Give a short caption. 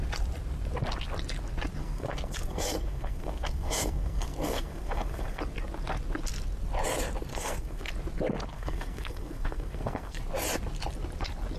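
Close-up eating sounds of a person chewing mouthfuls of braised pork belly with preserved mustard greens (mei cai kou rou) over rice: many short, irregular smacks and clicks.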